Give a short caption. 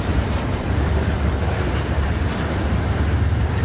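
Loaded Norfolk Southern iron ore train rolling past, a steady rumble of freight-car wheels with clickety-clack over the rail joints.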